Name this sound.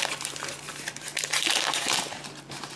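plastic wrapper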